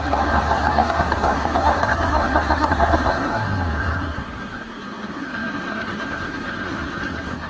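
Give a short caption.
Unmuffled two-stroke motorized-bicycle engine running under way.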